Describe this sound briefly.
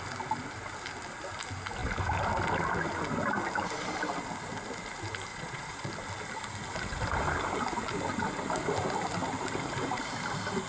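Underwater recording of a scuba diver breathing through a regulator.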